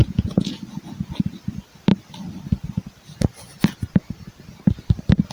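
Footsteps on a leaf-strewn dirt trail: soft low rustling with irregular sharp clicks, several in quick succession near the end.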